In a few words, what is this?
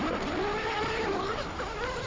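dog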